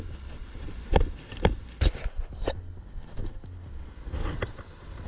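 Wind rumbling on the camera microphone, with a few sharp knocks between about a half and two and a half seconds in.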